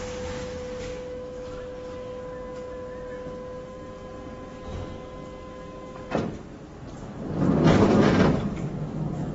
Scarborough, UK - taking the delivery in ...
Taking the delivery in ... recorded with open lavalier mics on mini tripod ...